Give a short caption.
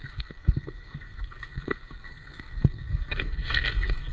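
Muffled water movement heard underwater during spearfishing.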